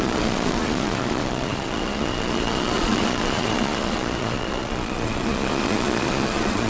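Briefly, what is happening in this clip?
R160 subway train passing along the platform, its wheels on the rails making a steady rolling noise.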